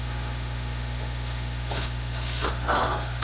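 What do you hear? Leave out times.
Steady electrical hum and hiss from a webcam microphone.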